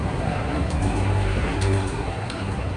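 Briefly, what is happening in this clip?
Domestic cat purring close to the microphone while being petted.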